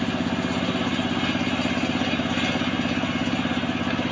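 Engine of a portable circular sawmill running steadily, with an even, rapid pulse.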